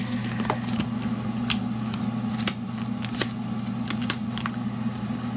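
A steady low hum from a machine or appliance, with scattered sharp clicks and taps as a metal die sheet and a plastic stamp case are handled on a table.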